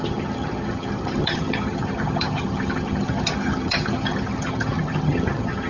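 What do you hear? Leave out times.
Wooden spoon clicking and scraping against a glass mixing bowl as soy sauce, sesame seeds and tuna cubes are stirred together.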